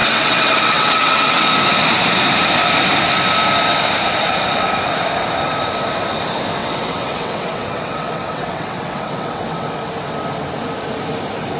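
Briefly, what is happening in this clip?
F-35A fighter's Pratt & Whitney F135 turbofan running at taxi power: a steady, high-pitched whine over a rushing noise.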